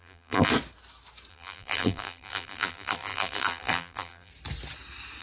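Tarot cards being handled at a table: a single knock about half a second in, then a run of quick, uneven clicks as cards are flicked through the deck, and a short papery slide near the end as a card is drawn out.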